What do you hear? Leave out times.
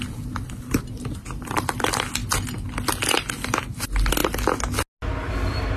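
Slime worked by hand, crackling and popping with many small clicks and snaps as it is stretched and squished.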